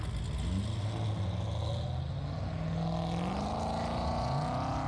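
Car engine accelerating as cars pull out onto the road. Its note climbs in pitch about half a second in and again around three seconds in, with other engines running underneath.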